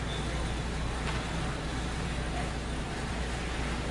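Steady indoor ice-rink background noise: a low hum under an even hiss, with hockey play going on at the far end of the ice.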